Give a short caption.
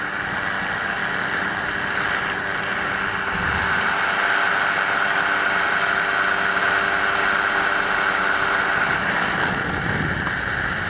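Microlight aircraft's engine and propeller running steadily in flight, with wind rushing over the microphone.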